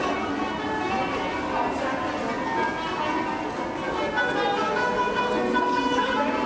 Levent metro station, a week of transit, monday morning - Levent metro station, a week of transit, wednesday afternoon
As sounds go by... will tomorrow be like today?